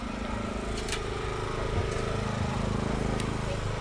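A small engine running steadily with a low, even hum.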